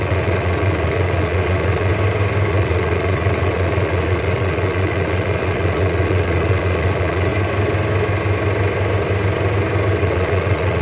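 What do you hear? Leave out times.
Cine film projector running: a steady mechanical whirr with a strong low hum that does not change.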